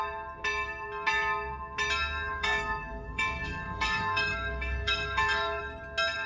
In the backyard of the church. Some pigeons building a nest in the tower and the church bells. In the end a car passing by in the nearby narrow road.
Vianden, St. Nikolaus, Tauben und Glocken
Im Hinterhof der Kirche. Einige Tauben bauen ihr Nest im Turm und die Kirchenglocken. Am Ende der Aufnahme fährt ein Auto auf der nahe gelegenen Straße vorbei.
Vianden, Saint-Nicolas, pigeons et cloches
Dans la cour arrière de l’église. Des pigeons construisent un nid dans le clocher et dans les cloches de l’église. A la fin, une voiture qui passe sur la route étroite proche.
Project - Klangraum Our - topographic field recordings, sound objects and social ambiences
Vianden, Luxembourg, 8 August 2011